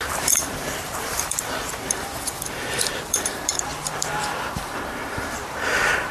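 Irregular light clicks and ticks from hands-on handling of a tent being pitched. The loudest is a sharp double click just under half a second in, after a brief dropout in the sound near the start.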